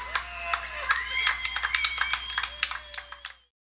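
Fireworks crackling in sharp scattered pops, with several thin whistling tones drawn out over a second or two; it all cuts off shortly before the end.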